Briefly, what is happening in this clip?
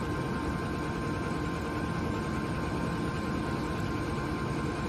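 ALLES ALCK6163X1500 CNC lathe turning a bar under coolant spray.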